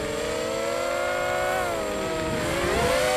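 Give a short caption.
Brushless motors and propellers of a QAV250 FPV quadcopter running on a 4S battery, heard through its onboard camera. A loud buzzing whine rises and falls constantly in pitch as the throttle changes through the flight.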